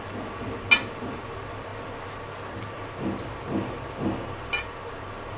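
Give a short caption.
Close-up eating sounds of luchi (deep-fried puffed bread) and potato curry eaten by hand: soft chewing with wet mouth and lip clicks.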